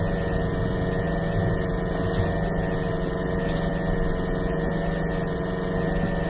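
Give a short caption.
Steady electrical mains hum with quiet room tone and a few faint soft thumps.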